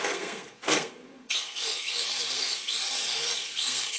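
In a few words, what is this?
brush, angle grinder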